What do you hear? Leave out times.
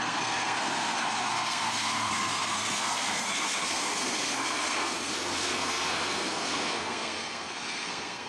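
U.S. Coast Guard HC-27J Spartan's twin turboprop engines and propellers on landing approach.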